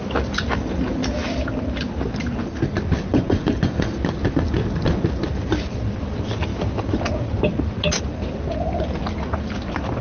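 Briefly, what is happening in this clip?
Close-up eating sounds of a man eating rice and curry by hand: chewing and wet mouth smacks.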